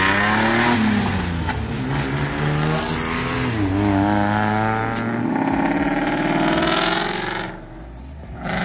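Car engines revving and accelerating past one after another, pitch climbing and dropping with each car; a short lull about seven and a half seconds in before another car accelerates.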